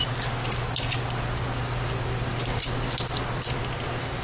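Small sharp plastic clicks and light rubbing as gloved fingers press the release tabs of the plastic speaker housing on an HO-scale model locomotive's chassis, the clicks bunched about a second in and again around three seconds in. A faint steady low hum lies underneath.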